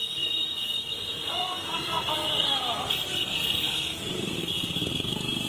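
Many motorcycles running past in a dense procession, their engine noise growing louder from about four seconds in. Shouting voices rise and fall over them, with a steady high-pitched tone throughout.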